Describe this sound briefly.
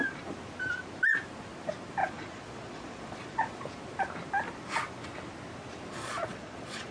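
Twelve-day-old Akita puppies squeaking and whimpering in short, scattered high cries.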